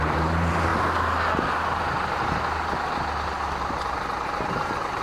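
Bus engine running with road noise as the bus drives along. A low engine hum drops away about three seconds in.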